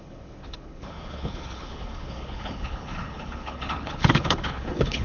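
Low engine hum and road noise heard inside a vehicle's cab as it drives slowly up behind the tow truck, the noise growing about half a second in. Several sharp knocks and clicks come near the end, the loudest about four seconds in.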